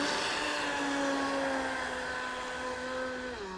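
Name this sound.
RC boat motor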